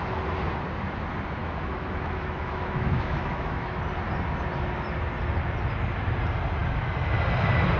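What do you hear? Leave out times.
Jet airliner passing low overhead on its landing approach.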